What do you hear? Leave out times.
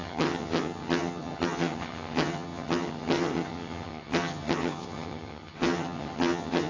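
Fireworks display.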